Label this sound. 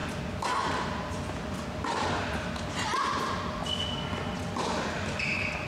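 tennis ball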